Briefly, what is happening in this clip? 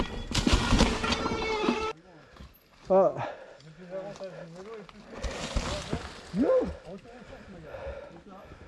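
Mountain bike ridden over dry leaf litter and rock on a forest trail.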